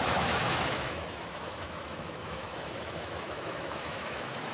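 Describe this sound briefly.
Mountain stream rushing over rocks in a steady rush of water.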